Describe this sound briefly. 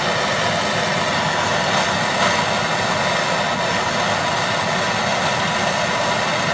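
Handheld propane blow torch burning with a steady hiss as its flame melts hardened PLA off a 3D printer's hot end.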